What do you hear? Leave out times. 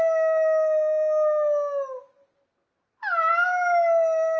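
A man imitating a howling wolf with his voice: two long howls, each sliding slowly down in pitch.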